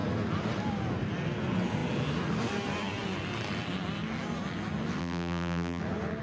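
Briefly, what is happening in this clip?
250cc-class motocross bike engines racing on a dirt track, revving up and down as the bikes go through the turns.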